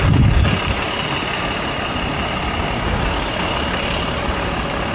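Steady outdoor background of distant vehicle noise, with a short loud low buffeting on the microphone about half a second in.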